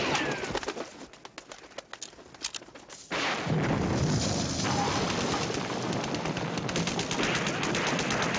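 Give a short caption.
Automatic gunfire.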